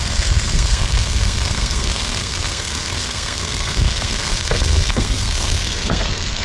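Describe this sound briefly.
Fish frying in hot oil in a pan.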